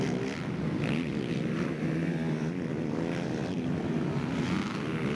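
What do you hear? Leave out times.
Racing quad bike engines revving hard, their pitch rising and falling over and over as the quads accelerate and back off around a dirt track, several engines overlapping.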